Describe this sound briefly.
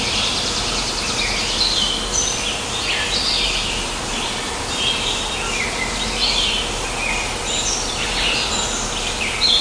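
Outdoor bird chorus: many short chirps and calls overlapping without a break, over a low steady hum.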